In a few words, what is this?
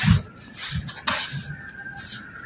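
broom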